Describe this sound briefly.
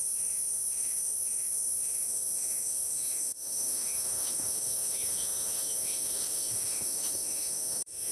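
Steady high-pitched chorus of insects.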